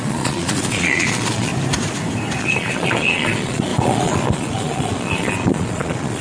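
Birds chirping in short, scattered calls over a steady background hiss, with a few sharp light clicks in the second half.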